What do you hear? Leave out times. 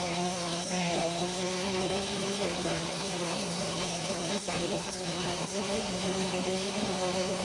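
VEVOR S3018 Pro desktop CNC engraver running its engraving job on a piece of wood.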